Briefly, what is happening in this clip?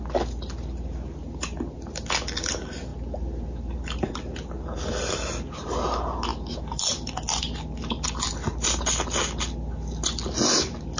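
Close-up mouth sounds of a person eating boiled shrimp: irregular chewing, smacking and crunching, with a few louder sharp bites. A steady low hum sits underneath.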